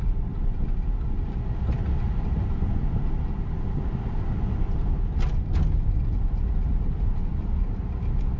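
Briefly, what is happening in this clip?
Road and engine noise heard inside a moving car's cabin: a steady low rumble.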